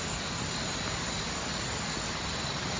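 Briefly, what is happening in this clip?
Insects chirping in a faint, steady, pulsing high trill in autumn woodland.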